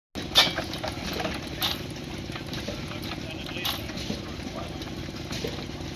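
Vintage horizontal single-cylinder stationary engine with heavy flywheels running and driving a flat belt: a steady low mechanical rumble, with a sharp exhaust bang every one to two seconds.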